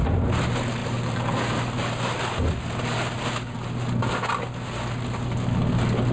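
Mylar space blanket crinkling and rustling as it is wrapped tightly around a water-filled plastic soda bottle: irregular crackles, over a steady low hum.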